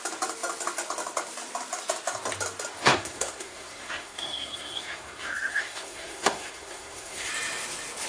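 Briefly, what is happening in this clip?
American Bully puppies scrabbling and milling about on gravel, their paws crunching and scratching the stones.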